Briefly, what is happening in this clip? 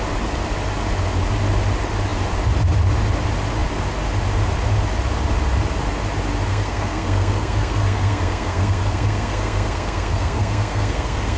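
Steady background room noise.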